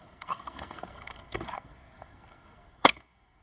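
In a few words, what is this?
airsoft gun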